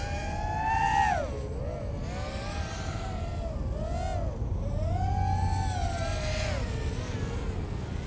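LitisRC Cicada 180 4-inch racing quadcopter's motors and propellers whining in flight. The pitch rises and falls with the throttle, climbing to a peak about a second in before dropping sharply, then swelling and dipping again several times.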